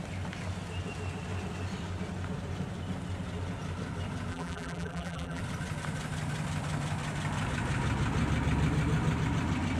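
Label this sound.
car engine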